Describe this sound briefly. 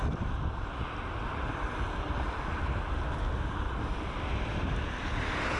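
Wind buffeting a helmet or bike-mounted GoPro's microphone while riding, with road traffic going by.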